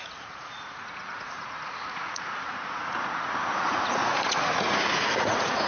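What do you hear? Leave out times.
A vehicle passing on a road bridge.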